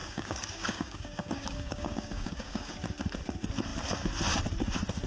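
Rapid, irregular clicks and crunches as an ice angler handles a short jigging rod and shifts in the snow, with a brief rustle of clothing about four seconds in.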